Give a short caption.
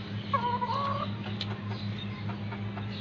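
Chickens clucking in a wooden coop.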